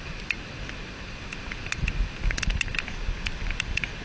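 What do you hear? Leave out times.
Storm surf breaking on the beach as a steady wash, with many irregular sharp ticks of raindrops hitting the camera.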